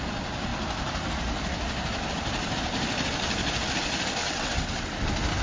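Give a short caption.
Aquarama Stargate S10 rollover car wash gantry at work on a car: a steady, loud machine-and-spray noise.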